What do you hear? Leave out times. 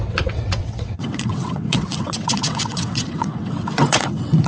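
Scattered metallic clicks and clinks of a 6 mm hex-bit socket and hand tools working an ATV's oil drain plug loose, a few separate taps over a faint steady background.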